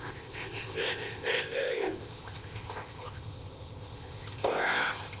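Pool water sloshing and splashing as people move about chest-deep, with short voiced gasps. About four and a half seconds in comes a louder splash together with a brief falling vocal sound.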